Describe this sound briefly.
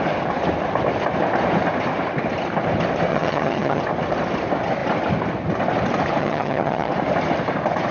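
A large fire in a plastics factory burning, a dense steady crackling and popping.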